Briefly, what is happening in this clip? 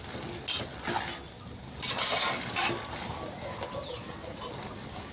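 A spatula stirring a thick mix of vegetables and ground coconut in a metal pot, with scattered scrapes and knocks against the pot. Between the strokes there is a faint steady simmer as the liquid cooks off.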